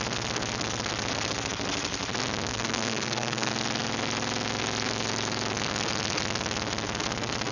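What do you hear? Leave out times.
Motorcycle engine running under way, heard from an on-board camera with rushing wind and road noise.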